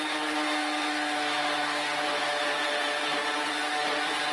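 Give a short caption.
Handheld electric random orbital sander running steadily against the edge of a plywood plaque, smoothing its jigsaw-cut edges.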